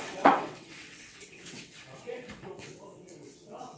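Two sharp clatters of kitchenware about half a second apart, then quieter handling noises.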